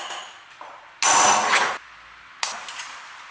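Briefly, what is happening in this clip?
Flat forged steel strips, gear steel and 4340 steel, clinking against each other as they are handled and stacked by hand, each knock with a short metallic ring.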